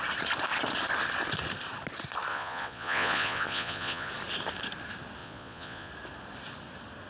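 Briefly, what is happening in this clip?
Footsteps on a wet path strewn with fallen twigs and leaves, with scattered rustles and crackles and an outdoor wash of noise that swells now and then.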